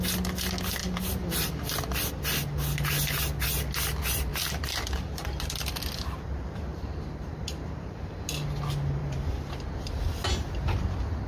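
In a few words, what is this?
spray can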